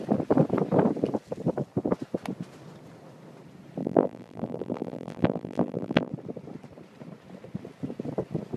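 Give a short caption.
Wind buffeting the microphone in irregular gusts.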